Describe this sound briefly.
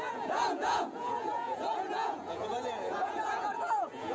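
A large crowd of men shouting all at once, many loud voices overlapping without a break.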